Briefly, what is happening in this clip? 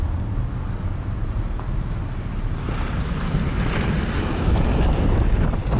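Wind rushing over the GoPro's microphone together with the Stereo Vinyl Cruiser skateboard's wheels rolling on asphalt, one steady rushing noise.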